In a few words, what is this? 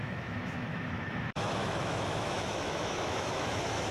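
jet engine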